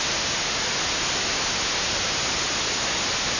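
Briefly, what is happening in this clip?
Loud, steady static hiss from a cheap mini camera's audio recording, with no other sound standing out. It cuts out abruptly to silence a few times.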